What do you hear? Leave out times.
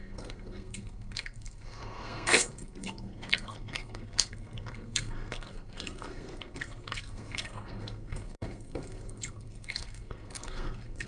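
Eating sounds: wet chewing and mouth clicks, with fingers squishing rice and chicken curry around a steel plate.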